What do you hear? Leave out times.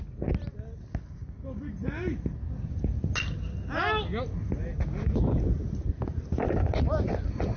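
Indistinct voices calling and chattering at a baseball field, over a steady outdoor hum.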